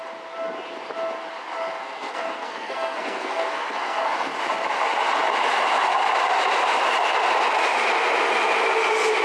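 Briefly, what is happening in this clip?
Seibu 3000 series electric train arriving.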